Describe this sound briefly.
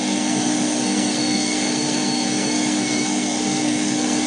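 Electric stand mixer running steadily, its whisk beating chilled whipping cream in a stainless steel bowl: an even motor whine.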